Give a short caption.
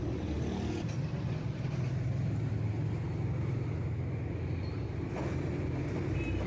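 Honda CG 125's single-cylinder four-stroke engine running steadily on the road, with traffic noise around it.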